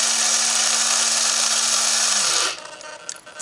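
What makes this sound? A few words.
sail winch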